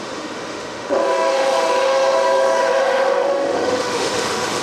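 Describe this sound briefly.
Multi-note air horn of a CN freight train's lead GE ES44DC locomotive sounding the grade-crossing signal: long, long, short, long. Under and after it, the steady rumble and clickety-clack of empty covered hopper cars rolling past.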